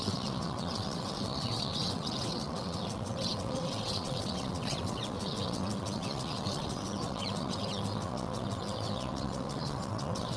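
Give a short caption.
Swallows and house martins twittering in short, scattered chirps, over a steady low hum of distant traffic.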